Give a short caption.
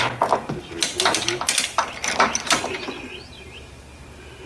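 Hand-ratchet come-along being worked under heavy load to drag a 4600-pound drill press across a trailer deck.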